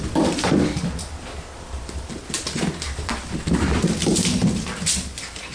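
Two cats chasing and wrestling, their paws giving quick irregular thuds and scuffles on carpet and wooden flooring.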